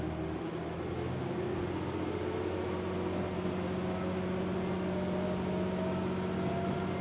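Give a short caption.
Inside a KiHa 120 diesel railcar as it gathers speed: the diesel engine pulls under load while a whine rises steadily in pitch.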